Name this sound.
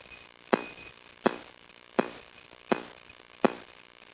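ticking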